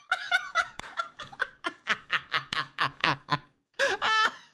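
A man laughing hard: a quick run of short laughs, about four or five a second, then a long, high, wavering squeal of laughter near the end.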